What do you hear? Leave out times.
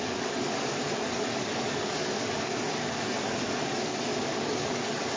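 Mini rice mill machinery running steadily: a continuous mechanical drone with a faint steady hum, unchanging throughout.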